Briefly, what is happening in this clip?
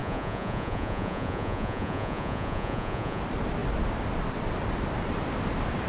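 Steady rushing noise of sea surf on a beach.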